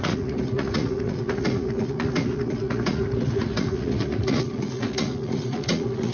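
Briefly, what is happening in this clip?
Standard (Morgana) FRN6 friction feed rotary numbering machine running and feeding paper sheets. It gives a steady motor hum with a fast, even train of clicks.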